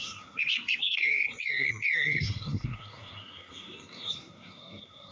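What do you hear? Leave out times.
Oriental magpie-robin singing.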